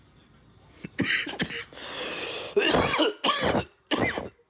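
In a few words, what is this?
cough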